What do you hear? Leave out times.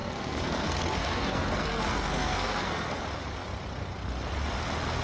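Single-engine propeller plane engine noise: a Piper PA-28's piston engine running at taxi power as it rolls toward the microphone, with a light plane climbing away in the distance.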